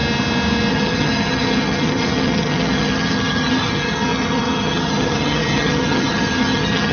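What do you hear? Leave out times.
Industrial press machinery running: a steady machine hum made of several steady tones over a constant rushing noise.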